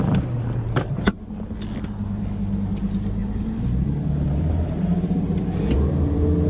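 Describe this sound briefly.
Bass boat outboard motor running.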